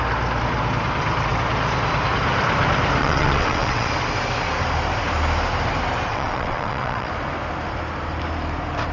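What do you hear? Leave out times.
Diesel engine of a Kenworth W900 heavy rotator tow truck running.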